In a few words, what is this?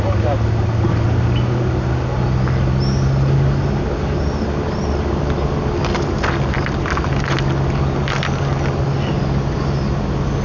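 engine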